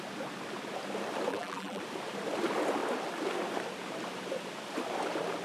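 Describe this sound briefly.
Small lake waves washing and lapping over a pebble-and-shell shoreline, a continuous rushing wash.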